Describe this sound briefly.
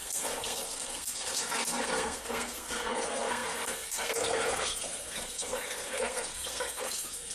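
Shower water running and splashing as shampoo is rinsed out of hair, with irregular splashes over the steady spray.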